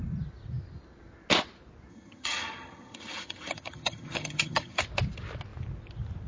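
A spring-powered bolt-action airsoft sniper rifle (a DIY-built SSG96) fires once with a sharp crack, a little under one and a half seconds in. It is followed by a short scraping sound and a quick run of sharp clicks as the bolt is cycled to re-cock it, over a low wind rumble.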